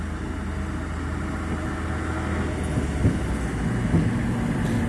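Diesel engine of a yellow WM-15 track maintenance motor trolley running as the trolley approaches and passes along the platform, a steady low hum that grows louder, with a couple of short knocks about three and four seconds in.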